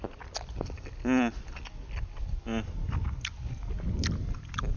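A man tasting food, with a few short wordless murmurs about one and a half and two and a half seconds in and again near the end, and scattered mouth clicks, over low wind noise on the microphone.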